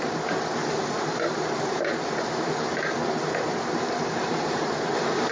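Minced lamb frying in a pan, a steady sizzle with a few sharp pops scattered through it, as grated vegetables are tipped in from a glass bowl.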